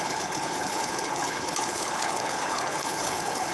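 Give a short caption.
Pork belly sizzling and crackling on a tabletop Korean barbecue grill plate, with a few sharp clicks of metal tongs against the grill. A steady hum runs underneath.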